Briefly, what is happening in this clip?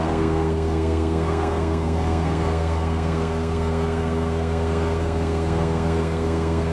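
Cessna 172's piston engine and propeller heard from inside the cabin, running as a steady drone while climbing out after takeoff.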